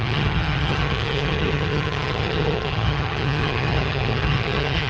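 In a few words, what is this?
truck engine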